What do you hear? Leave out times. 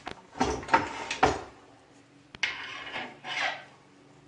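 A wood lathe being set up by hand: irregular scraping and knocking of metal lathe parts and a wooden branch blank as the tailstock is moved and the blank, with a spur drive center in it, is fitted into the headstock.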